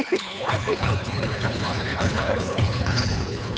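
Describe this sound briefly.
Basketballs bouncing on a gym's hardwood floor, many sharp bounces in a large hall.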